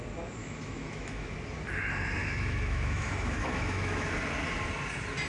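A motor running nearby, a rumble with a hissing upper band that swells about one and a half seconds in, holds for about three seconds and then eases off. A single sharp click comes about three and a half seconds in.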